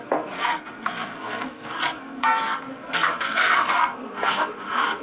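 Wooden spoon stirring and scraping cornflakes in oil around a skillet, in repeated rasping strokes about twice a second. A brief ringing tone sounds about two and a half seconds in.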